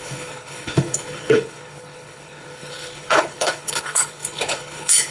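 Irregular clicks and knocks of a mixer-grinder's plastic lid being taken off and its steel jar being handled, about nine in all, the sharpest a little under one and a half seconds in, over a faint steady hum.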